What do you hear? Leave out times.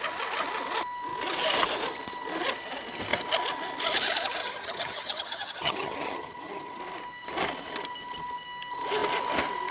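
Small electric motor and gear drive of a 1/10-scale Axial SCX10 RC crawler truck whining steadily as it crawls, with crackling and rustling as its tyres push through leaves, twigs and brush.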